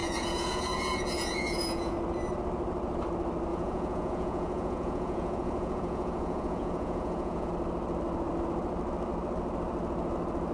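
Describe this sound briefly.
SP42 diesel locomotive's engine running steadily as it moves slowly with its coach, a loud even drone with a low hum.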